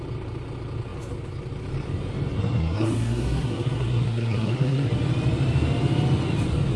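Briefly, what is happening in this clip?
Mercedes-Benz OM906 LA inline-six turbodiesel of a 2003 Citaro city bus driving through its ZF 5HP 502 C automatic gearbox, heard from near the engine.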